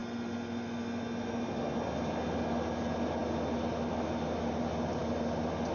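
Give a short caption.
Steady machine hum with a strong, unchanging tone.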